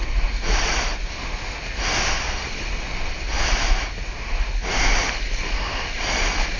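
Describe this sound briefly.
Arms paddling a surfboard through shallow whitewater.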